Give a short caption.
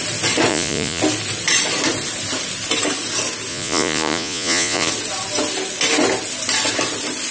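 A metal spoon stirring sabudana khichdi (soaked sago pearls, potato pieces and peanuts) around a metal kadhai, with irregular scrapes and knocks of the spoon against the pan over a light sizzle of frying.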